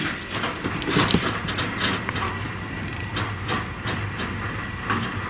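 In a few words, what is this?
fur grooming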